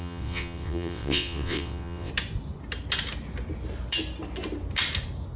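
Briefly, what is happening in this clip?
Torque wrench ratcheting and clicking on the main bearing cap bolts of a Holden grey motor as they are torqued down, in a run of irregular sharp clicks with a few louder snaps among them.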